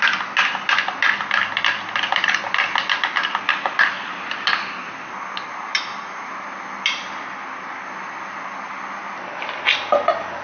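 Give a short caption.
Metal spoon clinking against a small glass bowl while stirring a sauce.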